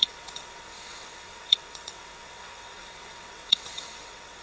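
Computer mouse button clicking three times, each a single sharp click, about 1.5 and 2 seconds apart.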